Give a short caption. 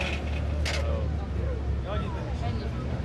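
A Peugeot rally car's engine running at low revs with a steady drone as the car creeps up the finish podium ramp.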